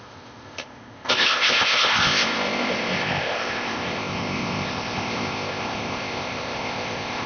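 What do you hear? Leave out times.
GM 3.8 L 3800 Series II V6 on its first cold start after a lower intake gasket reseal. The starter cranks.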